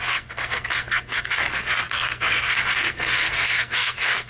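Hand sanding a model rocket's plastic nose cone with a folded sheet of 220-grit sandpaper: quick back-and-forth rubbing strokes, about four a second. The paper is roughing up the glossy surface and wearing down the moulding line on the cone.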